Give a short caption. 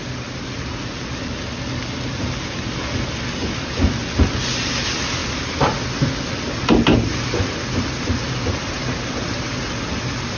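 Meat sauce sizzling in a wok, with a few taps of the metal ladle on the pan.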